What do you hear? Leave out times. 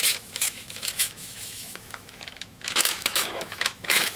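Brown paper mailer being cut and torn open with a Gerber pocket knife: paper crinkling, crackling and ripping in rapid short bursts.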